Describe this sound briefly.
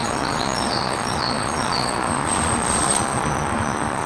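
Small birds chirping in short repeated phrases over a steady outdoor background hiss.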